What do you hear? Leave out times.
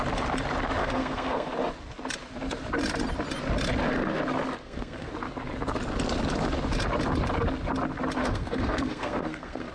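Mountain bike on a fast race run over rough trail: the bike rattles and clatters over bumps with many sharp knocks, over tyre noise and wind rumble on the microphone.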